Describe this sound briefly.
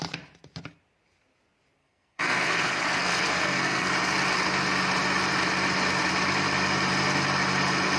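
A few knocks as the blender jar is handled.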